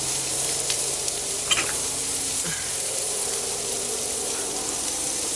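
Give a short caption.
Two steaks sizzling on grill grates.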